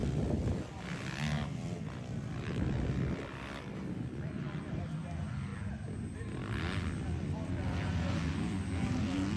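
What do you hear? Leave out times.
Motocross bikes racing.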